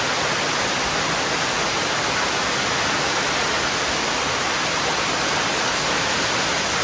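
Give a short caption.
Heavy rain falling steadily, an even hiss with no thunderclaps.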